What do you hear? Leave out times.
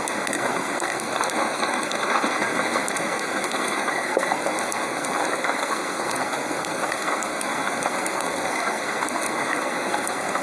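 Underwater reef ambience heard through a camera's underwater housing: a steady hiss scattered with short sharp clicks and crackles.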